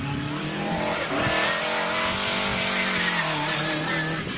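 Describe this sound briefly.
Lada Zhiguli rally car's four-cylinder engine revving hard as the car is driven flat out. The pitch climbs, holds high.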